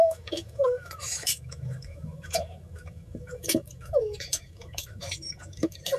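Scattered sharp clicks and scrapes of steel forks against steel plates, with chewing of noodles as two people eat fast, and a few short vocal noises in between.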